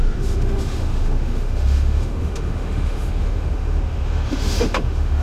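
Heavy truck's diesel engine running with a steady low rumble, and a short hiss of air near the end.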